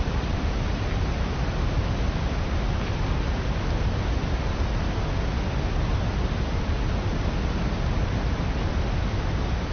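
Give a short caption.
Steady rain, an even hiss with no distinct drops standing out.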